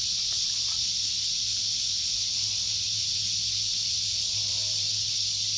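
A steady, high-pitched insect chorus, with a few faint clicks early on as a knife works at snail shells.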